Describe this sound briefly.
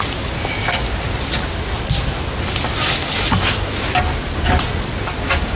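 Twigs and wood giving scattered light clicks and snaps at an irregular pace.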